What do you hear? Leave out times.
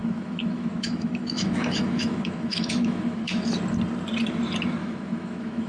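Irregular clicks and scrapes of hoof work over a steady low hum.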